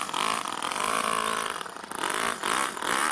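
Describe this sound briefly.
Toyan FS-L200 two-cylinder four-stroke nitro model engine running in an RC crawler, its pitch rising and falling as the throttle is worked over rocks.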